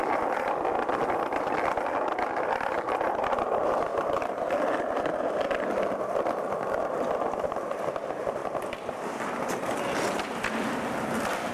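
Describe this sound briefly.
Skateboard wheels rolling steadily over paved street, a continuous rolling noise.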